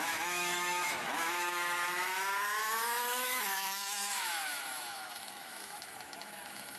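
Small two-stroke petrol engine of a large-scale gas-powered RC car accelerating hard, its pitch climbing with a short dip about a second in, then dropping and fading away as the car backs off or moves off.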